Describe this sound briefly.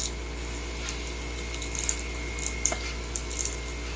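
Small, irregular clicks and crackles of a crab picking at and eating chips with its claws, over a steady low hum.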